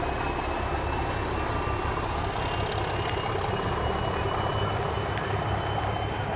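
Queensland Rail SX-class electric multiple unit set 1620 moving slowly past: a steady low rumble of the train with a faint high whine that rises slowly.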